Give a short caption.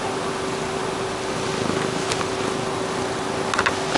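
Black-and-white domestic cat meowing.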